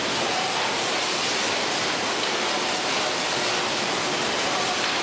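Steady, loud rushing noise of plywood-factory machinery around a 100-opening hot press, even throughout with no distinct knocks or strokes.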